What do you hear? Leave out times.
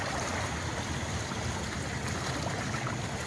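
Steady rush of water pouring over a spillway.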